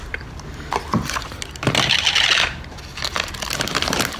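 Paper bag crinkling and rustling as it is handled and opened to get at a soft pretzel, loudest for a moment about two seconds in, with small crackles after.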